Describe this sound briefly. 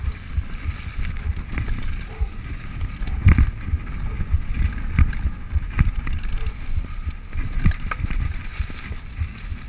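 Mountain bike descending a dirt trail covered in dry leaves, heard from a camera on the rider: a steady rumble of tyres and wind on the microphone, with frequent knocks and rattles of the bike over bumps.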